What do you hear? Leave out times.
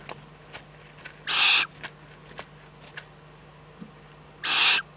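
Eurasian eagle-owl chicks giving hissing begging calls.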